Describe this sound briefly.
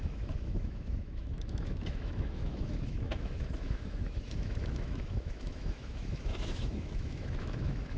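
Wind buffeting the microphone of a camera on a mountain bike rolling along a dirt singletrack, a steady low rumble with tyre noise and scattered clicks and rattles from the bike over bumps.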